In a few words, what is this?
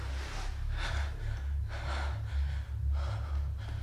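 breathing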